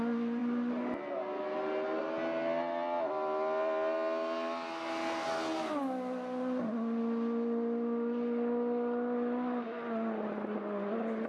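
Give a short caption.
A VW Scirocco Mk1 hillclimb car's 2.0-litre naturally aspirated Spiess SP G02 race engine revving hard toward 9,000 rpm under full throttle. Its pitch climbs through each gear and drops at every upshift.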